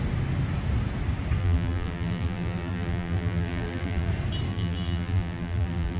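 Steady low rumble of heavy vehicle engines and road traffic.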